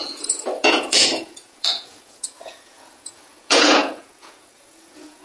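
Kitchen utensils being handled: a few short knocks and clatters, the loudest about four seconds in, as a metal pan is set on a gas stove.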